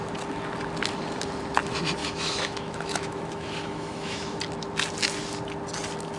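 Two people quickly biting and chewing whole raw lemons: irregular crunchy bites and crackles, over a steady faint hum.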